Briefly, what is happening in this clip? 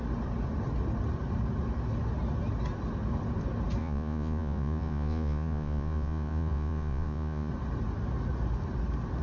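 Cabin noise inside an E7-series Hokuriku Shinkansen car pulling out of the station: a steady low rumble of the train running.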